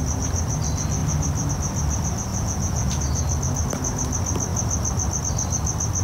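Crickets chirping: a steady, high-pitched trill of fast, even pulses. A single sharp click about three and a half seconds in.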